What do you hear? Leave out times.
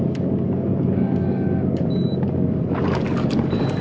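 Electric trolling motor of an Old Town AutoPilot 136 fishing kayak humming steadily. Scattered sharp clicks sound over it.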